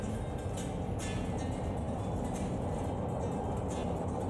The Loop, Chicago, IL, USA - washington subway
this is a daily walk to the blue line recorded on a binaural mic. that being said it's best listened to with headphones.